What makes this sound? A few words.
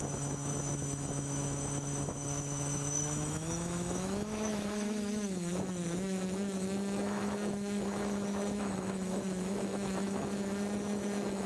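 drone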